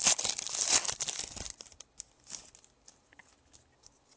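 Foil wrapper of a pack of football trading cards torn open and crinkled, loud for the first couple of seconds, then only a few faint ticks as the cards are handled.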